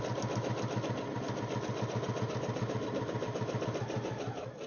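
Domestic sewing machine stitching at a fast, even rate, then slowing and stopping near the end.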